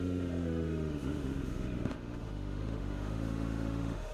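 Kawasaki Ninja ZX-6R's inline-four engine running at low speed as the bike rolls slowly, its note shifting in pitch in small steps. About four seconds in the engine sound drops away sharply.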